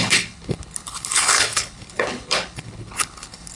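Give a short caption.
Foam-bead clay handled in its plastic tub: several sharp plastic clicks and crunchy crackling as the clay is pulled out, with a quieter crinkly rustle in between.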